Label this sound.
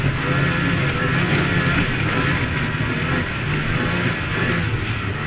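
motorcycle engine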